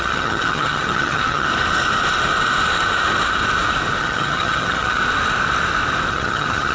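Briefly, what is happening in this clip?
Small sea waves washing over and around shoreline rocks, a steady rushing wash that swells and eases.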